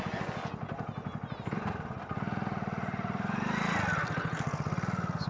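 A motorbike's small single-cylinder engine putters rapidly close by. It revs up a little past the middle and then eases off.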